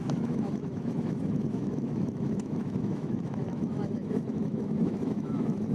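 Steady low drone of an airliner's engines and airflow heard from inside the passenger cabin.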